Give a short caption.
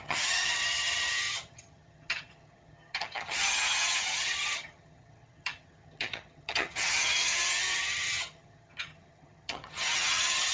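DeWalt cordless electric screwdriver running in four short bursts, its motor whine rising in pitch as it spins up each time, backing screws out of a wooden pinball playfield. Small clicks and taps come between the runs.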